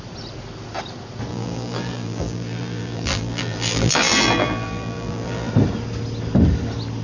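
Scattered knocks and thumps of someone stepping and moving about inside a stripped boat hull, with one louder clattering knock about three and a half seconds in.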